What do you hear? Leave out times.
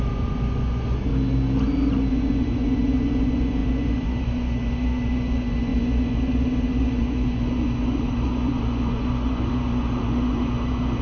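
Creality Ender-3 Pro 3D printer humming steadily from its fans, with on-and-off humming tones from its stepper motors.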